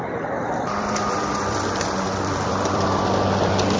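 Atlas 80V battery-powered self-propelled lawn mower running and cutting through thick, dry grass: a steady electric hum with a thin high whine over the rush of the blade, coming in about half a second in.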